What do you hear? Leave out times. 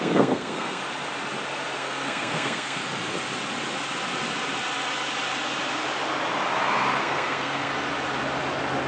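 Tow trucks and other heavy trucks driving past one after another: a steady rush of engine and tyre noise.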